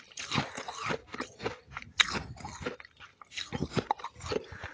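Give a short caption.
Crisp, close crunching of freezer frost being chewed, a dense run of small crunches.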